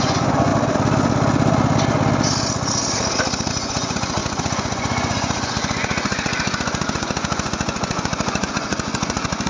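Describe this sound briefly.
Large circular saw blade ripping lengthwise through a mahogany log, making a loud, continuous cutting noise that shifts in tone a few times as the cut goes on.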